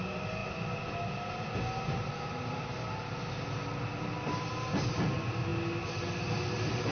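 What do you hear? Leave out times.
JR West 207 series electric train pulling away from a stop, heard from inside the passenger car.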